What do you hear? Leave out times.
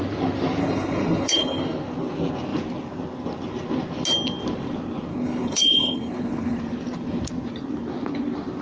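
Socket wrench on a long steel extension working the valve-cover bolts on an engine's cylinder head.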